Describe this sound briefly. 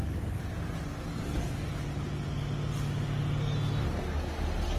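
Road traffic passing close by: a motorcycle's engine.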